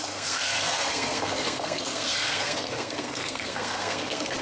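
A metal spatula stirring a thick, simmering potato curry gravy in a kadai, the liquid sloshing in swells, the loudest about halfway through.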